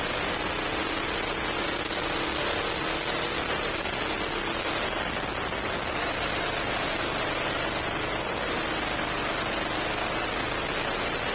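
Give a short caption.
9 hp kart engine heard from the driver's seat under a loud constant rush, its pitch repeatedly climbing and dropping as the kart speeds up on the straights and slows for the corners.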